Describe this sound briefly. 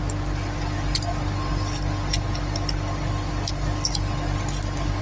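A titanium watch bracelet handled in the hands, its links and clasp giving a scattering of small, faint metallic clicks over a steady low hum.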